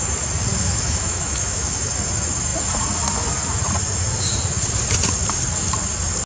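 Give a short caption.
Steady, high-pitched drone of insects in the forest, with a low rumble underneath and a few faint clicks.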